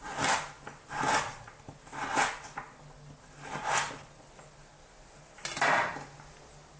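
Chef's knife slicing a carrot lengthwise into thin strips on a plastic cutting board: four soft cuts about a second apart, then a louder knock about five and a half seconds in.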